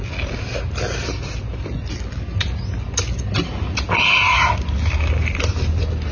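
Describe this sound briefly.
Close-miked biting and chewing of fresh pineapple eaten straight off the whole fruit: scattered crisp crunches.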